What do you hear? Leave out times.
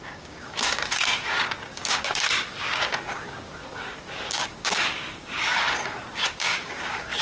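Handboard flat-ground tricks on a tabletop: repeated sharp clacks as the little skateboard's deck pops and its wheels slap down on the table, in irregular clusters of a few hits at a time.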